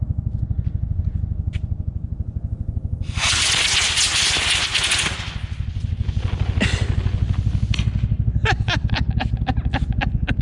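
Model rocket motor igniting and firing with a loud hiss for about two seconds, starting about three seconds in, then cutting out. A steady low engine-like rumble runs underneath, and a series of sharp ticks and clicks follows near the end.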